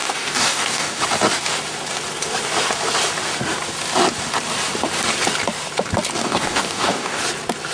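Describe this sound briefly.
Close rustling with many scattered sharp clicks and crackles inside a fabric hunting blind as the camera and the hunter shift about.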